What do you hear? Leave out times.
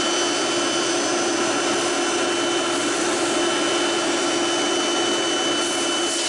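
Powerful shop vacuum running steadily with a constant hum, sucking soot out of an oil furnace heat exchanger through a clean-out.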